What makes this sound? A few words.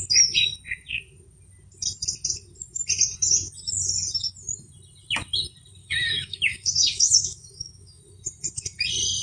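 bird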